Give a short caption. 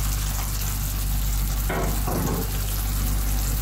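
Tomato sauce sizzling in a skillet as cooked meatballs are slid in off a plate with a spatula, with a few small knocks.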